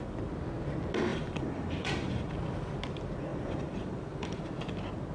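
Board game cards being leafed through and laid on a pile, with two sharp card snaps about a half and one and a half seconds in and a few fainter ticks after.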